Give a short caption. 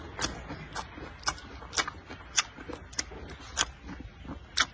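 Close-miked eating with chopsticks: chewing rice, greens and cured pork, with many sharp wet mouth clicks and smacks.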